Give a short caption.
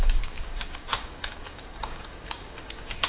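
Computer keyboard typing: a run of irregular keystroke clicks as a terminal command is typed.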